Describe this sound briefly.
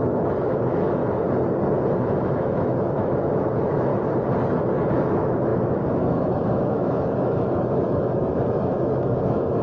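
Propane burner of a Devil Forge furnace running flat out with a steady, even rushing noise, heating a crucible of molten copper.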